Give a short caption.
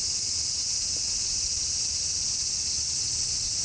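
A steady, loud, high shrill of insects.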